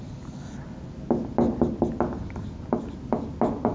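Dry-erase marker on a whiteboard: after about a second of quiet, a quick run of about ten short strokes and taps as a curve is drawn and a word is written.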